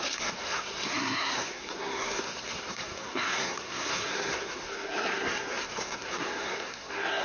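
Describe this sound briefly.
Intermittent rustling and scuffing of footsteps and clothing in dry leaf litter and brush at the foot of a tree, with scattered short scrapes.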